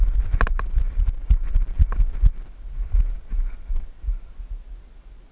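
Running footsteps thudding on the woodland floor close to the microphone: heavy, irregular low thumps with a few sharp cracks and rattles in the first half.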